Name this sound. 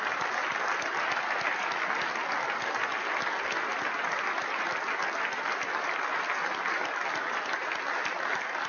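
applause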